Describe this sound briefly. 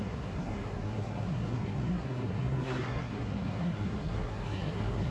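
Steady low rumble of road traffic, with a few faint, brief high-pitched tones scattered through it.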